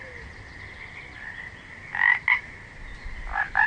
libocky rybnik
very early spring morning at the liboc pond, frogs. 2009
Prague, Czech Republic